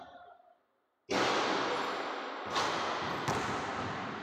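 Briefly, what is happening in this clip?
Basketball bouncing on a hardwood gym floor and hitting the backboard and rim.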